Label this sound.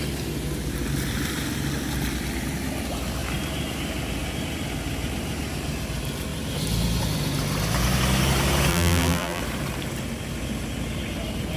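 4x4 engine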